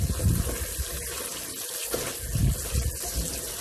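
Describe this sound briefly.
Spatula stirring and turning braised chicken wings in a pan of simmering oyster-sauce liquid: soft sloshing and scraping in three brief spells.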